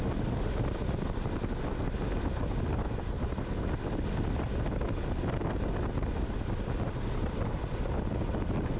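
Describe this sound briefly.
Steady wind rushing over the microphone of a motorcycle riding at speed, a dense low noise with no break.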